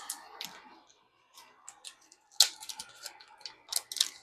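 Irregular sharp clicks and crinkles of small parts and a foil parts bag being handled. The loudest clicks come about two and a half seconds in and in a cluster around four seconds in.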